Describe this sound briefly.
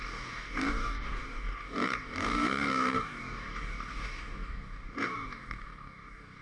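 Honda CRF450 dirt bike's single-cylinder four-stroke engine revving hard in repeated bursts, its pitch climbing and dropping as the throttle opens and closes, heard from the rider's helmet.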